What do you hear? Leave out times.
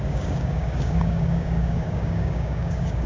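A steady low hum with a few faint taps over it.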